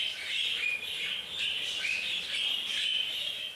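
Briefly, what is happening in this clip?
Young budgerigars chirping and squawking together in a busy, unbroken chatter of short, high calls.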